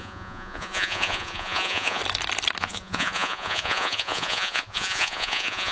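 Whole snails in their shells cooking in a hot pan with lemongrass, sizzling with a dense run of small crackles and pops that starts about a second in.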